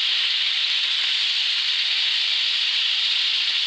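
Chicken leg pieces sizzling steadily in hot oil in a non-stick frying pan, shallow-frying to brown after being steamed.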